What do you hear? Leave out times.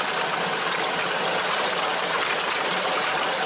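Farm machinery running at working speed: a steady engine with continuous mechanical and gear clatter, loud and unchanging throughout.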